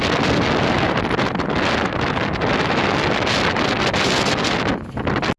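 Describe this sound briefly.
Wind buffeting the microphone.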